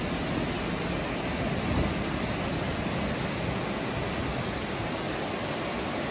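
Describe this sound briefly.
WashTec rollover car wash gantry running over a car, a steady loud rushing noise of its spray and blower machinery.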